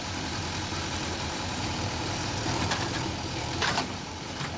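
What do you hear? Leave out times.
JCB 3DX backhoe loader's diesel engine running steadily close by.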